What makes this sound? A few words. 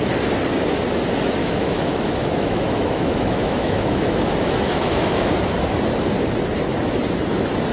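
ocean waves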